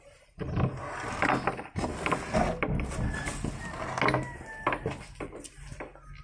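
An old painted metal door being moved open: scraping and rattling with a faint squeak, and two sharp knocks about a second in and again about three and a half seconds in.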